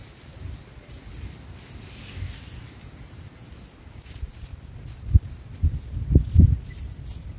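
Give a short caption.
A plastic tarp bundle of dry plant debris being gathered up and handled.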